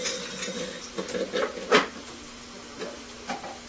tea cafe house, Kokedera, Kyoto, Japan - again, rivers